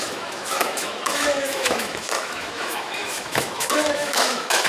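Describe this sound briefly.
Pickleball rally.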